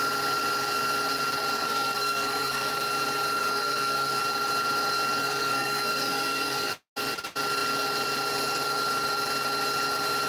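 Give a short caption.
Electric mixer running steadily as it beats cream, a constant motor whine. The sound drops out to silence for a moment several times.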